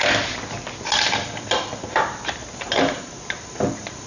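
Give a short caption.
Extruded aluminium crosscut fence being set onto and fitted to a Felder X-roll sliding table: scattered light clicks and knocks of metal parts meeting, irregular and spread throughout.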